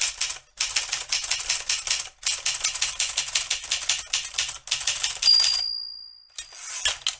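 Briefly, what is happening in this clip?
Manual typewriter typing: rapid runs of clacking key strikes broken by short pauses.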